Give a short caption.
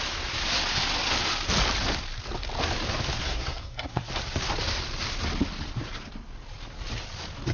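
Rummaging through cardboard boxes and plastic bags inside a metal dumpster: steady rustling and crinkling with scattered knocks and thumps, over a constant low rumble on the microphone.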